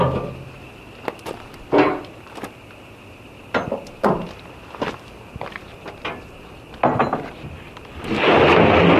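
Sheets of plywood being handled on a trailer bed: a loud knock right at the start and a series of lighter wooden knocks and thumps, then a sheet sliding across the stack with a long scrape about two thirds of the way in.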